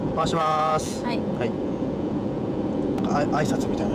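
Steady low road and engine noise inside a moving car's cabin, under talk.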